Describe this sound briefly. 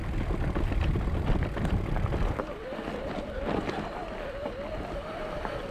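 Wind buffeting the microphone while a mountain bike rolls along a trail, with a steady whirr and scattered small rattles.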